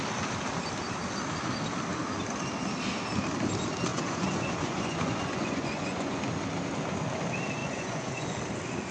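Model locomotives and coaches running on the layout's track: a steady whirr and rattle of motors and wheels on the rails.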